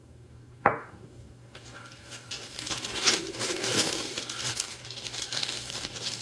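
Thin plastic zip-top bag crinkling as it is handled and rummaged through, faint and crackly, after a single sharp tap about half a second in.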